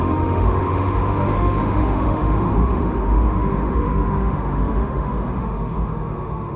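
Small single-cylinder Yamaha motorcycle engine running under way in traffic, with heavy low wind rumble on the camera microphone. The sound is steady and eases off slightly near the end.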